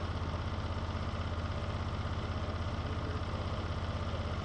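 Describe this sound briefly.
Portable bandsaw sawmill's gas engine idling with the band blade at rest.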